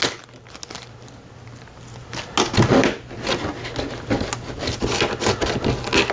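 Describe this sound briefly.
Clear plastic zip-lock bag crinkling as it is handled and lifted away, in two spells of irregular crackling with a short pause between.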